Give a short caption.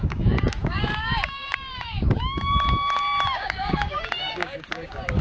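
Several women's voices shouting and yelling over one another, many calls high and drawn out, with no clear words.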